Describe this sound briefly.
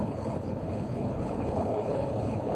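CAF AS 2014 steel-wheeled electric metro train running through a tunnel, heard from inside the front car: a steady, even running noise of wheels on rail and the train's drive, with no changes in pace.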